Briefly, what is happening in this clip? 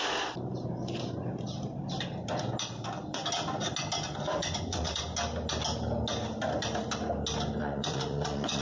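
Metallic clicking and clatter from a foot-pumped hydraulic scissor lift for motorcycles as it is worked.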